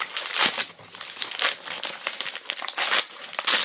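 A thin, crinkly pink wrapper being pulled and peeled off a small toy doll: a continuous run of quick, irregular crinkles and rustles.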